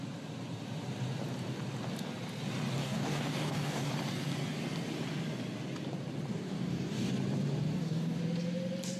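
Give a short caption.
Toyota Land Cruiser's V8 engine pulling at low revs off-road, its pitch stepping and bending as the load changes, over the crunch of tyres on dirt and loose stone.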